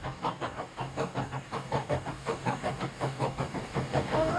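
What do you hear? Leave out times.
Steam train sound.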